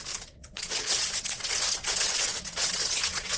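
Plastic snack packet crinkling as it is handled and opened, a dense run of crackles with a short pause about half a second in.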